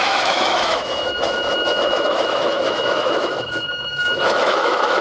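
3D-printed RC tank running on its 775 DC motors, the motors whining through printed helical-gear gearboxes and chain-and-sprocket drives with a steady mechanical rattle. A thin high whine comes in about a second in and drops out near the end.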